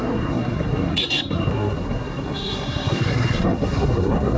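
Yamaha MT-15 motorcycle riding at low speed, engine running steadily under wind and road noise, with a short horn beep about a second in.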